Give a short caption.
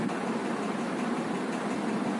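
A steady mechanical hum and whir that runs evenly without speech.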